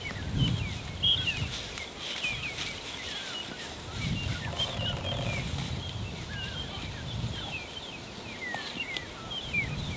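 Small birds chirping and calling, many short quick notes overlapping throughout, with a low rumble that swells and fades underneath.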